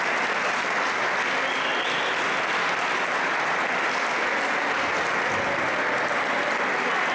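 Audience applauding, a dense and steady clapping that holds at the same level throughout.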